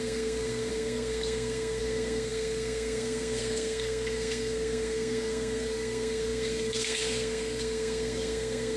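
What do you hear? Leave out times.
Steady mechanical hum, like an appliance or fan running, holding one strong steady tone over a low rumble.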